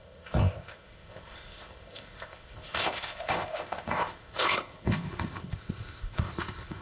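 Kitchen cupboard doors opened and shut and things shifted inside while someone rummages through the cabinets: a heavy thump about half a second in, then short clatters and sharp knocks.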